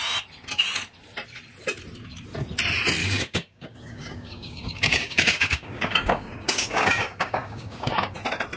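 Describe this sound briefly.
Cordless impact driver driving screws through the welding table's steel back plate into the wall studs, in several short bursts with pauses between.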